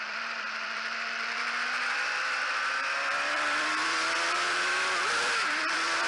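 Honda CBR1000RR inline-four engine heard onboard under steady wind rush, accelerating out of a corner with its pitch climbing slowly. About five seconds in the pitch briefly jumps up and settles back.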